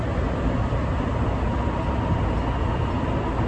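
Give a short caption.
Sapporo Subway Tozai Line rubber-tyred train running between stations, heard inside the car. It is a steady rumble.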